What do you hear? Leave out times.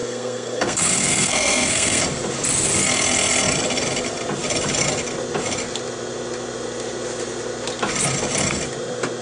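Electric bell-knife leather skiving machine running with a steady motor hum.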